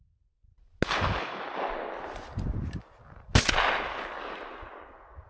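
Two shotgun shots about two and a half seconds apart, the second louder. Each is followed by a long echo that rolls away and fades.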